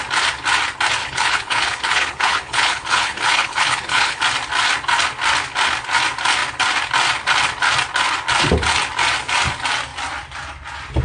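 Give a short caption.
Ball mill running.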